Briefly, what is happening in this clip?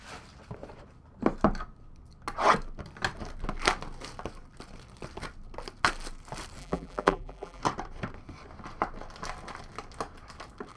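A foil trading-card pack wrapper being torn open and crinkled by hand.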